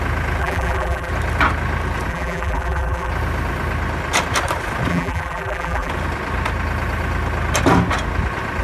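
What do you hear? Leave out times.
Kioti tractor engine running steadily to power the trailer-mounted log loader, with a series of sharp wooden knocks and clunks as the grapple sets logs on the trailer bunk.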